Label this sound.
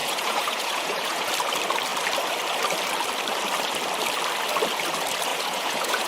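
noise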